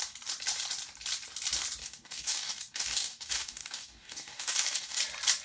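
Foil wrapper of a Pokémon card booster pack crinkling in irregular bursts as it is handled.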